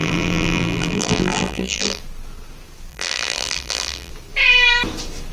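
Microwave oven running with a steady hum for about two seconds, which stops among sharp clicks. Then come clicks and knocks as its door and the cabinet door are opened, and a short high squeal near five seconds in.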